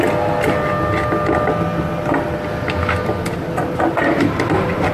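Irregular light clicks and taps of a wire and plastic electrical components being handled while a phase wire is connected from a motor protection switch to a contactor's power contact.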